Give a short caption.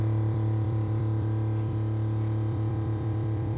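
Steady low electrical hum with a stack of even overtones, unchanging throughout. The MX60 charge controller's strange noise is not part of it: the PV array is switched off.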